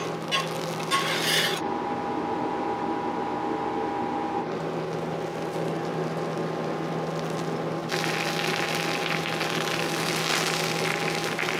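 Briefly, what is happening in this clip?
Okonomiyaki with fried noodles sizzling on a hot iron teppan griddle.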